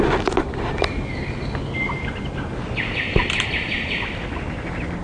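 A few sharp knocks in the first second, then high bird chirps: a single chirp or two, and a quick run of rapid chirps about three seconds in.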